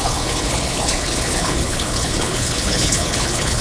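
Steady wind blowing across the microphone with light rain falling, as a thunderstorm dies down.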